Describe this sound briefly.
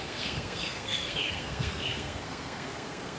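Outdoor ambience under trees: a steady hiss of wind through the leaves.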